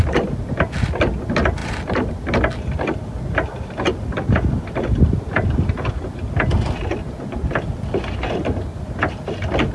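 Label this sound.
car repair tools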